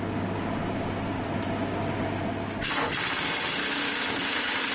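Handheld power drill running, drilling out a bolt head on a steel tank turret ring. It runs steadily, then about three seconds in becomes much louder and harsher as the bit bites into the metal.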